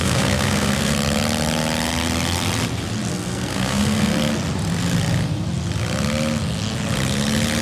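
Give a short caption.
Several demolition derby street stock cars' engines revving hard at once, their pitches rising and falling over one another as the cars push and ram in the mud.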